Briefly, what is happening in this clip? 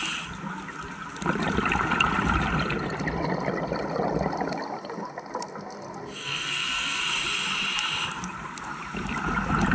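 Scuba diver breathing through a regulator, heard underwater through the camera housing.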